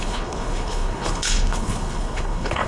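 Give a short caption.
Knocks and thuds of a knife and a whole lamb carcass against wooden cutting boards as the carcass is butchered and handled. There are a few scattered knocks.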